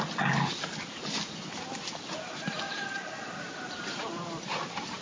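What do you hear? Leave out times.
Two dogs play-fighting.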